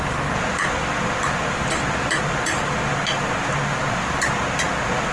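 Metal fork clinking against a plate while twirling spaghetti: about nine sharp, irregular clinks, the loudest one near the end.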